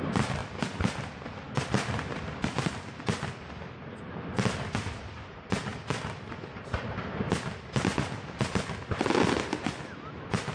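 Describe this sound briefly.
Aerial fireworks display.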